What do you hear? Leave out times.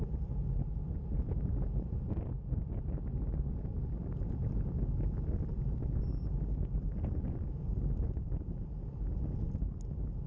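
Steady wind buffeting the microphone of a camera on a road bike moving at speed, with faint ticks here and there.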